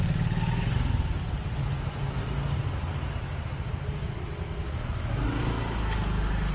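Steady town street noise dominated by a low rumble, with motor traffic including motorcycles.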